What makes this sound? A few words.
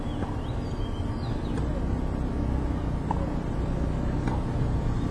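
tennis ball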